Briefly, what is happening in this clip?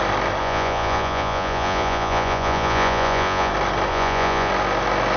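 Ice cream roll machine's refrigeration unit humming steadily under the cold plate, with metal spatulas scraping and clinking on the frozen steel plate several times.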